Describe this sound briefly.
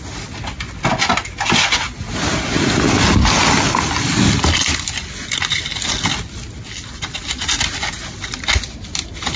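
A knife cutting and scraping dry roots off an amaryllis bulb: a run of short crackles and scratches.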